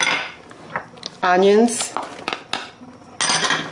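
A knife scraping chopped pickles and diced onion off a wooden cutting board into a stainless steel mixing bowl. There is a scraping rush at the start and another near the end, with a few sharp clicks in between.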